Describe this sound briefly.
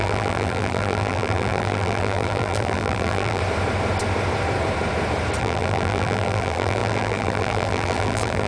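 Twin Cummins KTA-50L diesel engines of a GE CM22-7i (GEA class) locomotive idling steadily at a standstill, with a deep, even hum.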